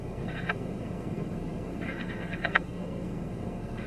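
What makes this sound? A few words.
freight train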